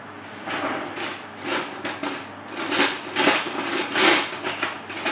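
Wire whisk beating batter in a glass bowl, the wires knocking and scraping against the glass in quick, irregular strokes that start about half a second in.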